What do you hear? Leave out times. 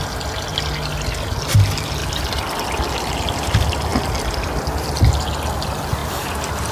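Water pouring and trickling steadily through a koi pond's filter plumbing over a low, steady hum.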